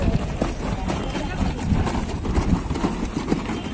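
A squad of cadets' boots striking the ground in drill, a run of short irregular knocks, with indistinct voices behind.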